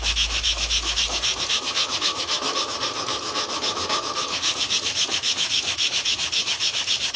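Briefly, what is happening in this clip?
A strip of sanding cloth is pulled back and forth, shoe-shine style, over a carved maple lure body to round it, in quick, even rasping strokes.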